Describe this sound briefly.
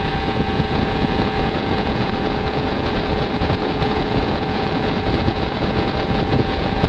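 Motorboat engine running steadily at towing speed, with a constant rush of wind and water noise under its hum.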